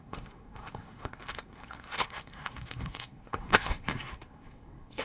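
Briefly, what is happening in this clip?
Packaging of a Panini Chronicles trading-card hobby box being torn and crinkled open by hands in nitrile gloves, with a few sharp snaps.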